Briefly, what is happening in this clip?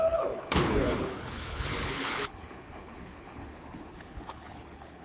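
Cliff jumpers hitting the sea one after another.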